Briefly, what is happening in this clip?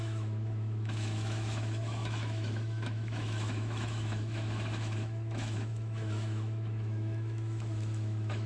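Tigercat 855C harvester's diesel engine and hydraulics running with a steady low drone, heard from inside the cab. Frequent sharp cracks and snaps of wood and branches come as the LogMax 7000 head saws and processes hardwood stems.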